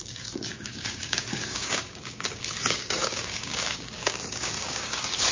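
Clear plastic shrink wrap crinkling and crackling irregularly as it is torn and peeled off a cardboard product box by hand.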